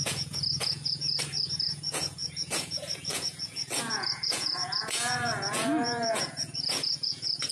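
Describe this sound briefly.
Insects trilling steadily in a high, fast-pulsing chirr.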